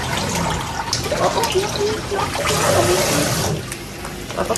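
Water from a kitchen sink's pull-down sprayer running onto a puppy's wet coat and splashing into a stainless steel sink: a steady hiss that grows louder and brighter for about a second in the middle.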